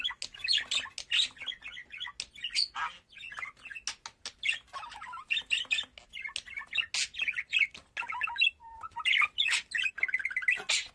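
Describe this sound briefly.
Male budgerigar warbling.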